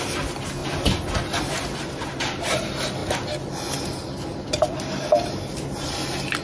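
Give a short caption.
Apple pie filling being emptied from tin cans into a baking dish: a utensil scraping inside the can and the can knocking against the dish.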